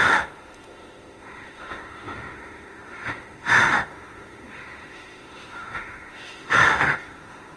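A crow cawing three times, a few seconds apart, each caw short and harsh.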